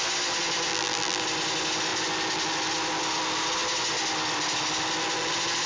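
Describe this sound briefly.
Yamaha SRX 700 snowmobile's two-stroke triple engine running steadily.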